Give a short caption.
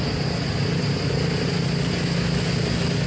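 Motor traffic running steadily.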